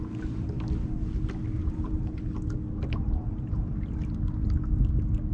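Steady hum of the boat's motor over a low rumble, with faint scattered clicks.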